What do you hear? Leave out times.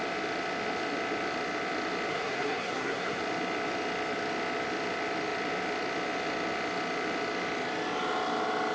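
Refrigerant recovery machine's compressor running steadily, drawing R-134a out of a car's air-conditioning system. Its steady hum shifts in pitch a few times.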